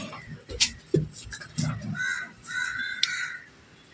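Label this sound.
crow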